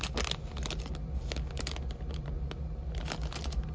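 Clear plastic zip-top bag of Lego minifigure parts crinkling as it is handled and turned in the hands, with many short crackles, over a steady low hum.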